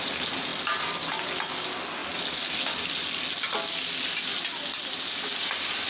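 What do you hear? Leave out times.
Shrimp sizzling in hot oil on a wide, flat metal pan, a steady hiss, while two metal spatulas scrape and clink against the pan in frequent short clicks.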